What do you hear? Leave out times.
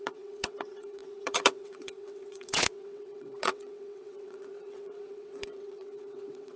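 Scattered small clicks and taps of hands handling a graphite tennis racket frame while pressing vinyl wrap onto it, irregular.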